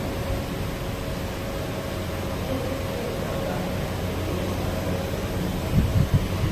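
Steady workshop background noise: an even hiss with a low machine hum, like ventilation or machinery running. A few low thumps come about six seconds in.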